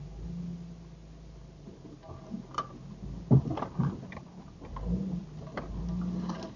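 Jeep TJ engine running at low revs as it crawls over rough off-road ground, swelling in revs a couple of times. A string of sharp knocks and cracks comes about midway, the loudest about three and a half seconds in.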